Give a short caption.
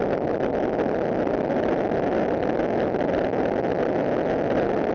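Kawasaki ER-6n motorcycle cruising at a steady highway speed: a loud, even rush of wind on the action camera's microphone over the parallel-twin engine and tyre noise.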